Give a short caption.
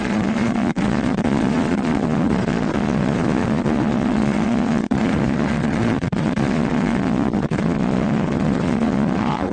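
Aprilia 50cc two-stroke motorcycle engine running at steady cruising revs, holding one even pitch, with wind rushing over the microphone.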